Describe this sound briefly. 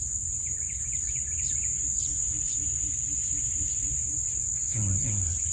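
Steady, high-pitched insect chorus over a low rumble.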